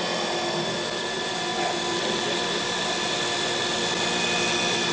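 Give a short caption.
EagleTec EA-TL1530B CNC wood lathe running a cut, its motors giving a steady whine over the hiss of the tool cutting into the inside of a spinning wooden pen container blank.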